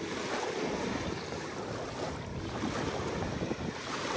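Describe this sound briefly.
Sea waves washing onto a beach shore.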